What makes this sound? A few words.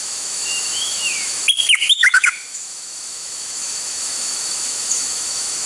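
songbird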